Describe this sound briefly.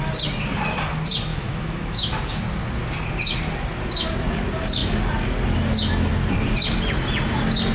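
A bird calling over and over.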